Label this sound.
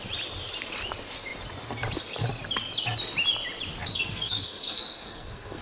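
bird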